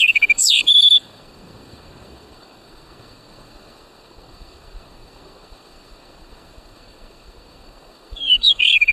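Male blue rock thrush singing: a loud phrase of quick, fluting whistled notes that slide up and down, lasting under two seconds at the start, and a second phrase near the end. Faint, even surf hiss in between.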